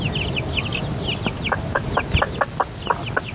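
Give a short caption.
A brood of three-week-old chicks peeping constantly, many short high cheeps overlapping.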